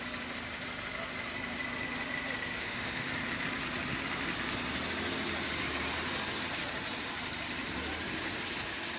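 Vintage open touring car's engine idling steadily close by.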